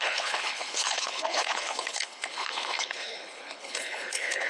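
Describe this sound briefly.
Close handling noise from a camera being gripped and repositioned by hand.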